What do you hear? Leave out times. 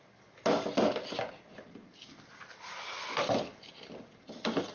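Plastic measuring jugs being set down and shuffled on a stainless steel counter.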